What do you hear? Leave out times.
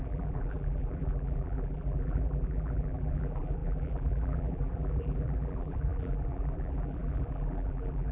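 Tokyo Monorail train running at speed, heard from inside the car: a steady low rumble of its rubber tyres rolling on the concrete guideway beam.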